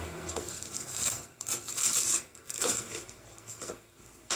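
Hot mustard oil in a pan crackling and spitting faintly, in short bursts of hiss, loudest about two seconds in and again near the end.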